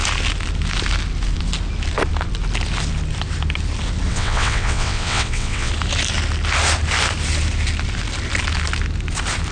river Drava, Loka - dry stones, skin
Starše, Slovenia, 12 October 2014